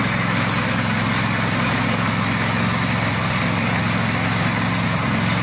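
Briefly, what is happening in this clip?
Two-stage snowblower's small single-cylinder engine running steadily after a repair.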